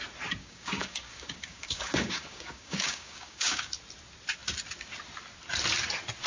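Irregular footsteps, scuffs and small knocks on a floor littered with debris and insulation, with a longer rustle about five seconds in.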